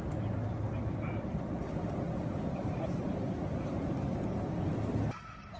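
Loud, steady low rumble of a moving vehicle, cutting off suddenly about five seconds in.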